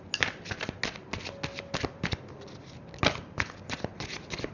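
A deck of tarot cards being shuffled by hand: a run of quick, irregular card flicks and taps, with one louder snap a little past halfway.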